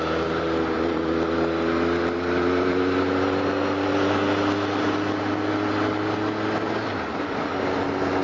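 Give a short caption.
BMW motorcycle engine running under way, with wind noise over the microphone.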